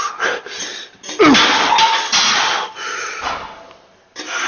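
Loaded barbell clanking and thudding during a set of incline bench presses, with the lifter's strained grunts. The loudest hit comes about one and a half seconds in, with further hits and grunts after it.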